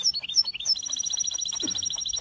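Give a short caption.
A small finch chirping and twittering.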